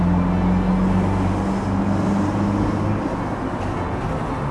Toompuiestee, Tallinn, Estonia - Sümfoonia for an underpass